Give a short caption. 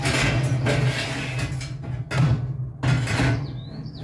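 Metal baking tray scraping and clattering against the wire side runners of a Beko oven in several uneven bursts as it is pushed in. It is lodged on runners at two different levels, so it catches instead of sliding home.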